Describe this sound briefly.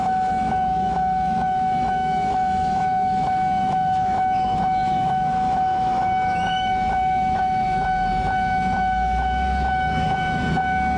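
Level-crossing warning alarm sounding: a steady high ringing tone pulsing in quick regular beats.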